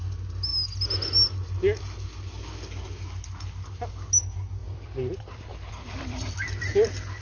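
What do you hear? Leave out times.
Outdoor sounds of a puppy and people moving through tall grass, with scattered faint clicks and short chirps.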